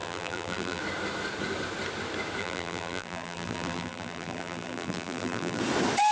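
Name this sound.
steam train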